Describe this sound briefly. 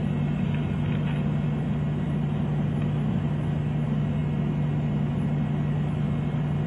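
Steady low hum with a hiss over it, the background noise of police body-camera footage being played back.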